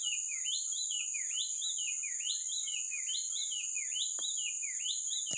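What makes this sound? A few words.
babbler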